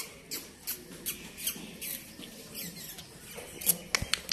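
Shih Tzu puppies squeaking in short, high-pitched squeaks that come about every half second, followed by a quicker run of sharp ticks near the end.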